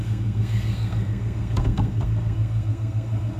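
Plymouth Volare's engine idling with a steady low throb, its exhaust running through a Thrush chambered muffler. A single sharp knock a little over one and a half seconds in.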